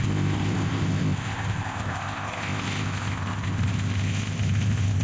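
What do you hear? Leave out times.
Monster truck engines running loudly on the arena floor.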